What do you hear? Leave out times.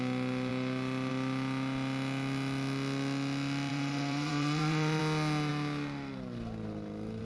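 Fire pump engine running at high revs, driving water through the attack hoses.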